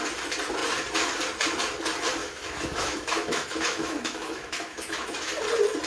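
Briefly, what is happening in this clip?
Small plastic balls rattling rapidly and irregularly inside plastic containers worn at the waist, shaken by hip-swinging.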